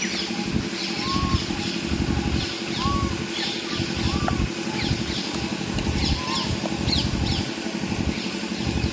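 A steady low engine hum runs throughout, with many short high chirps and a few brief rising-and-falling squeaks on top.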